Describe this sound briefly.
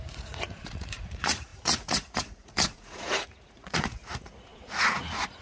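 Pneumatic coil roofing nailer firing nails into asphalt shingles.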